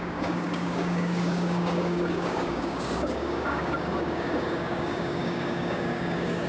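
Kawasaki light-rail streetcar passing close by on street track: a steady electric hum over the rolling noise of steel wheels on the rails, getting louder about half a second in as the car draws alongside.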